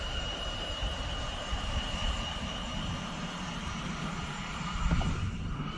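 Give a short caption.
Power ice auger running as it drills through lake ice.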